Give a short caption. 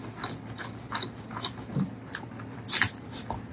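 Close-miked eating: wet chewing, lip-smacking and sharp mouth clicks, irregular throughout, as a person eats spicy mutton curry and rice by hand. A faint steady low hum runs underneath.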